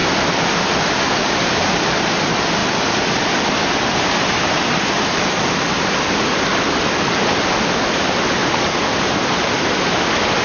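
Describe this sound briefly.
Whitewater rapids rushing, a steady, loud, even noise of churning water that does not change.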